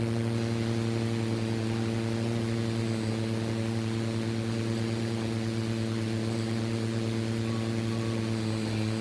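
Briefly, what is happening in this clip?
Multirotor drone's motors and propellers humming steadily, heard from the drone's own camera.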